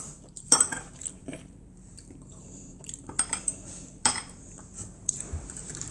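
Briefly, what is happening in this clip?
Metal chopsticks clicking against a ceramic bowl and dish, with close-up chewing of breaded pork cutlet (tonkatsu) and rice that crunches at times.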